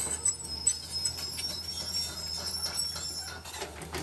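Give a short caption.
Cat 320 hydraulic excavator's diesel engine running steadily under load as its bucket pushes and tears through dry brush and saplings.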